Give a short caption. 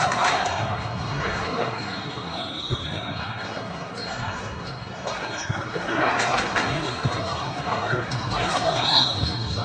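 Indoor volleyball play in a large, echoing gym: players shouting to each other, short high sneaker squeaks on the court, and the ball being struck.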